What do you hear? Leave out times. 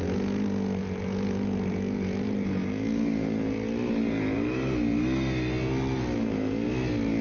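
Yamaha WR450F snowbike's single-cylinder four-stroke engine running at fairly steady revs.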